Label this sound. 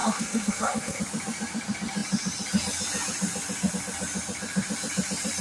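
spray gun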